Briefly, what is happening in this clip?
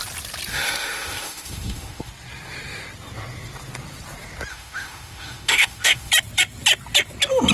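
Outdoor hose spigot being turned off by hand.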